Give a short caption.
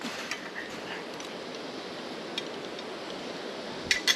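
Zip-line metal hardware clinking.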